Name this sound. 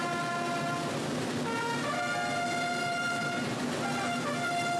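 drums and trumpets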